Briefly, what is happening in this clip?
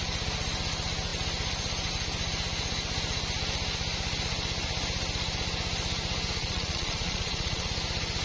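Large band sawmill running and sawing lengthwise through a squared hardwood log.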